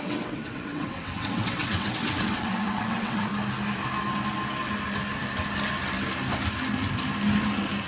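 Two HO scale model streetcars running on DCC track: a steady low hum from their small motors, with scattered clicks of the wheels over rail joints and turnouts, several close together about one to two seconds in.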